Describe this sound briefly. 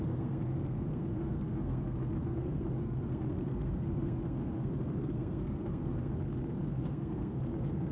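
Cabin noise of a Boeing 737-800 heard from a window seat over the wing during descent: a loud, steady drone of its CFM56-7B turbofan engines and airflow, with a strong low hum.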